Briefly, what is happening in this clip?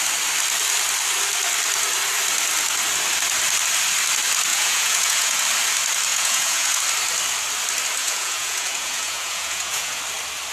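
N gauge model trains (an E351 and an E233) running on the layout: a steady high-pitched hiss of wheels and motors on the rails.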